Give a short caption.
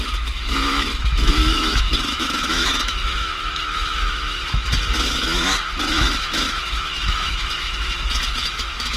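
Off-road dirt bike engine under way, its revs rising and falling as the rider works the throttle over a rutted mud track, with a steady heavy rumble of wind buffeting the on-board camera's microphone and scraping and clattering from the bike over the ruts.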